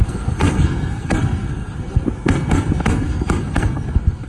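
Aerial firework shells bursting: a run of sharp bangs, several in quick succession after about two seconds, over a continuous low rumble of more distant reports.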